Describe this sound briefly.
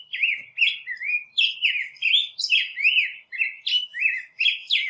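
Black-headed grosbeak singing.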